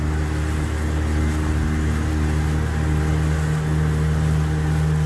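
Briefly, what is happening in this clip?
Motorboat engine running steadily at an even pitch while the boat moves across the lake, with water noise under it.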